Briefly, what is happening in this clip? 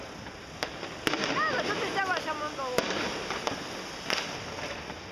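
Fireworks and firecrackers going off across a city: a continuous distant crackle and rumble, with several sharp bangs scattered through it.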